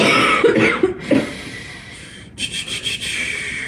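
A person coughing: three harsh coughs, each about half a second apart, right after a laugh, then a quieter hissing breath-like noise near the end.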